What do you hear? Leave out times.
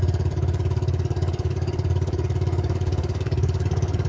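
Engine of a motorized outrigger fishing boat running steadily at cruising speed with a low, even drone.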